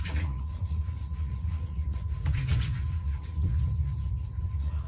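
Hands rubbing together and then rubbing face cream into the skin: soft skin-on-skin rubbing in a few short spells, over a low steady hum.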